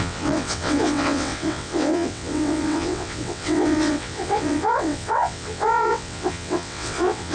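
Young golden retriever puppies whining and squeaking: a string of short cries, some held on one note and some sliding up and down.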